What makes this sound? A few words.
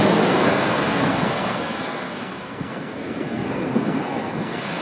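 ocean waves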